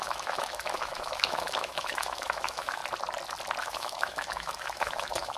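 Thick tomato-based chicken stew simmering in a pan, giving a steady crackle of small popping bubbles. Cream is poured into it partway through.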